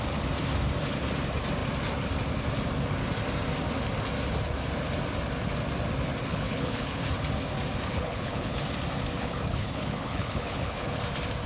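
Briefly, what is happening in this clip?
New Holland CX6090 combine harvester running steadily as it cuts sunflower, with a steady low engine hum under a broad mechanical and threshing noise. It fades a little as the machine moves away, and wind buffets the microphone.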